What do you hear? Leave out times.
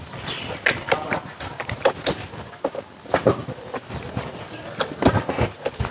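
Batik cloth being worked by hand in a tub of dye bath.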